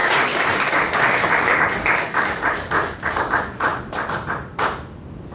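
Audience applause that thins out into a few scattered single claps, ending with a last clap about four and a half seconds in.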